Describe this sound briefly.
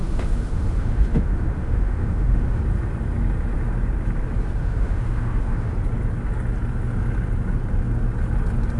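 A steady low rumble of a car heard from inside its cabin.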